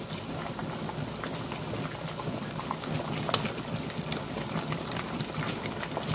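Pot of fish soup simmering on the stove, a steady bubbling with scattered small taps as a metal slotted spoon scoops fish from the pot, and one sharper tap about halfway through.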